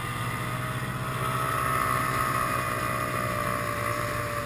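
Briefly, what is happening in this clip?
Snowmobile engine running at a steady trail pace, heard from the rider's own machine.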